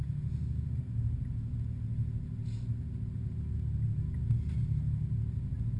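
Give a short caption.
Four-wheel drive driving along a dirt track, heard from inside the cab: a steady low rumble of engine and tyres.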